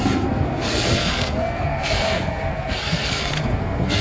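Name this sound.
scraping sound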